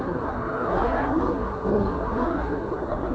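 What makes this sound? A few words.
freight train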